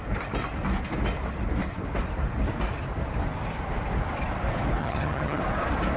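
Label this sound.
diesel locomotive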